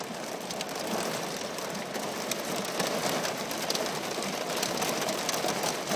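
Heavy rain and hail pelting the roof and windshield of a car, heard from inside the cabin: a dense, steady patter with many sharp ticks from individual hits.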